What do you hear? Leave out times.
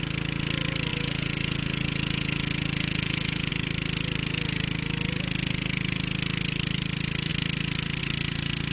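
Troy-Bilt Horse tiller's 8 hp Kohler Magnum single-cylinder engine running steadily under load on propane while the tines churn through turf and soil.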